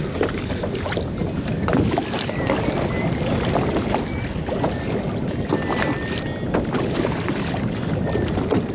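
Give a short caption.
Wind buffeting the microphone and water sloshing against a drifting boat's hull, with scattered, irregular knocks and clicks from the rod and reel during the fight with a heavy fish.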